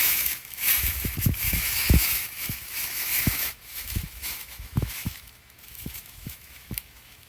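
Thin plastic bag crinkling and rustling as it is unwrapped by hand, with soft low thumps from handling. The crinkling stops about three and a half seconds in, leaving only a few scattered thumps.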